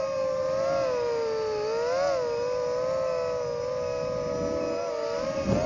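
Racing quadcopter's brushless motors and bullnose DAL 5045 propellers whining up close, several near-identical pitches that swell and dip together with the throttle, with a rise about two seconds in. A brief thump comes shortly before the end.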